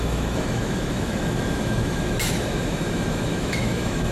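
Steady mechanical hum of shop equipment, with a sharp click about two and a half seconds in and a fainter click near the end.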